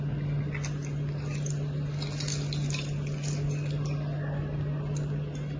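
Lemon halves pressed in a hand-held lemon squeezer, with juice dripping into a bowl and faint squelches and clicks. A steady low hum runs under it.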